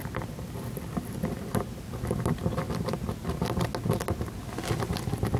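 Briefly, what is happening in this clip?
Dwarf hamster gnawing a shelled peanut: a quick, irregular run of small crunchy clicks in bursts, with short pauses between them.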